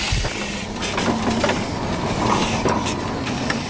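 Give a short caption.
A one-foot gauge steam locomotive hissing steam in gusts that swell and fade, with an occasional knock.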